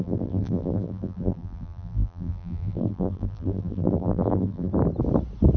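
Wind buffeting the microphone: an uneven low rumble that grows louder near the end, with one faint click about half a second in.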